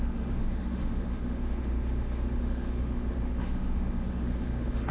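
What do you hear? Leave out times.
Car driving slowly, heard from inside the cabin: a steady low drone of engine and road noise.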